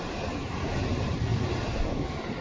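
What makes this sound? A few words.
train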